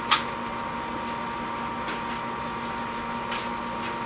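A steady mechanical hum with a few light clicks and rustles of rack parts and packaging being handled, the sharpest click just after the start.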